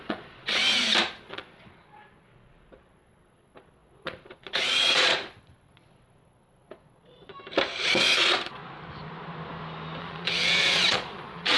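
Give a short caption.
Handheld power drill running in four short bursts on the screws of a TV's speaker mount, its whine changing pitch within each burst. Small clicks of handling fall between the bursts.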